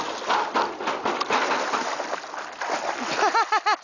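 Water splashing and sloshing. Near the end comes a quick run of short high-pitched vocal sounds.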